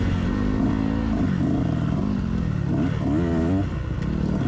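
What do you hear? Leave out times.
Dirt bike engine being ridden, revving up and dropping back again and again with the throttle.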